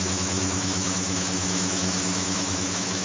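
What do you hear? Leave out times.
Ultrasonic cleaning tank with its liquid-circulation pump running.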